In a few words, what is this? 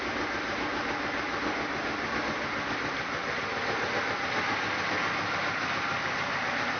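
motorcycle engine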